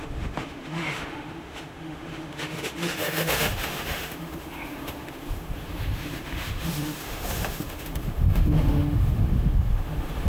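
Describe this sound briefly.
German yellow jackets buzzing in a steady hum close to the microphone around their exposed nest, with a few brief louder noises scattered through.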